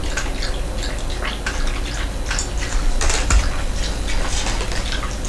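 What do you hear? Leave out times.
Tarot cards being handled: picked up off a table and slid against one another, making an irregular scatter of light clicks and rustles.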